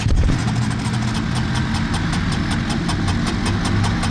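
Four-wheeler's electric starter cranking the engine again and again without it catching, a steady whir with about five clicks a second: the ATV won't start. A loud thump comes just before the cranking.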